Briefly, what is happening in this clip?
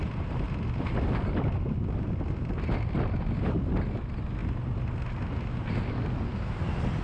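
Wind buffeting the microphone of a camera moving at road speed, heard as a steady low rumble with frequent gusts.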